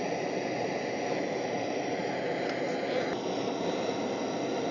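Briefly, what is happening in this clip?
Handheld propane torch flame burning steadily, a continuous rushing noise, as it heats the metal barrel of an Anderson power connector for soldering.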